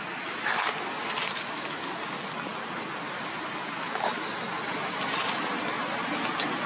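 Steady outdoor background hiss with two sharp clicks, one about half a second in and one near the middle.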